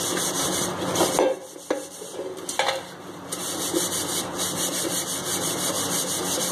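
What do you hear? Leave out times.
Mesh scrubber rubbing a tarnished copper jug coated with citric acid powder, a steady rasping scrub that cleans off the blackening.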